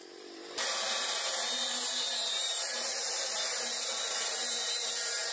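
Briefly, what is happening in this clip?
Angle grinder cutting into a steel railing bar.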